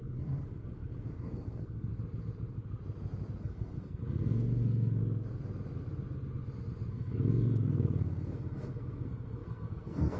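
Kawasaki VN800 V-twin engine running low and steady at idle and low speed, rising twice in short gentle throttle openings. A louder, muffled sound comes in near the end.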